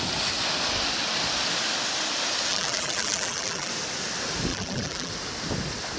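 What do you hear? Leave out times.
Ocean surf washing steadily, heard with wind on the microphone.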